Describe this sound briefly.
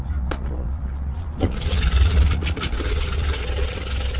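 Hand sanding bare wood with sandpaper wrapped on a paint-stirrer sanding stick: quick rasping strokes rubbing along the slats of a small wooden lattice panel.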